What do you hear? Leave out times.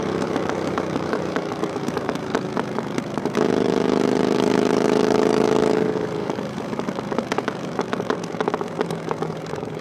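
Triumph Scrambler 900's 900cc parallel-twin engine through an aftermarket "VW pipes" exhaust, ridden on the road.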